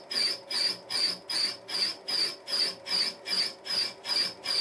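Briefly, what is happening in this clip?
Single-point tool of a Wohlhaupter UPA 5 boring and facing head taking a facing cut on a slide's round surface.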